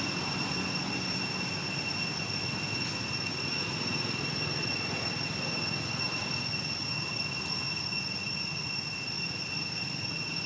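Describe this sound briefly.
Steady outdoor background noise: an even hiss at constant level with a thin, unchanging high-pitched whine over it. No distinct monkey calls.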